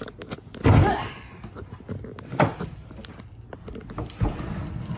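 Hard plastic lid of a Coleman wheeled cooler knocking and thudding as it is handled and lifted open: one loud thud about a second in, then a couple of lighter knocks.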